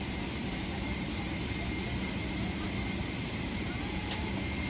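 Steady low rumble and rushing air of a Boeing 777-300ER cabin, with a faint steady high whine over it and a faint click about four seconds in.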